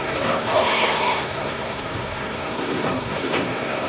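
A flock of sheep walking on a paved street, with a few scattered bleats over the steady patter of many hooves.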